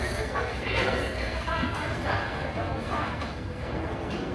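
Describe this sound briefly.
Indistinct chatter of several people talking at once, over a low steady room rumble.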